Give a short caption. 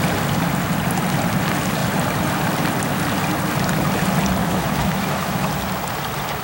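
Small mountain creek babbling and flowing steadily over stones.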